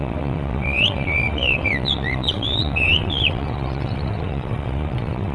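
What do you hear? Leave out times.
Oriental magpie-robin singing.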